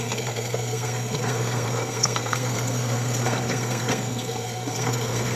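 Drill press running steadily with a low, even hum as its bit bores holes into a small carved poplar swimbait body, with one sharp tick about two seconds in.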